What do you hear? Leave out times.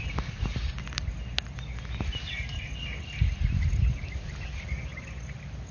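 Outdoor field ambience: a fluctuating low rumble, faint high-pitched chirping, and a few sharp clicks and snaps scattered through it.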